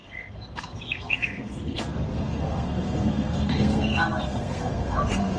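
A convoy of Toyota Land Cruiser SUVs approaching on a dirt road, engine and tyre rumble growing steadily louder. Birds chirp briefly now and then.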